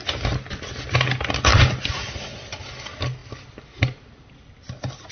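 Kraft paper mailer being torn open and rustled by hand, loudest in a burst about one and a half seconds in, followed by a few light taps as the contents are pulled out.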